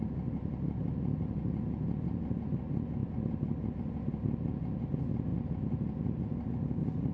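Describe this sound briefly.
Cummins ISL9 inline-six diesel engine of a NABI 40-foot transit bus running steadily under way, heard from inside the cabin with a low, even rumble and road noise.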